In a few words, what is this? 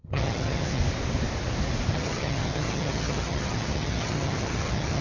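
dam spillway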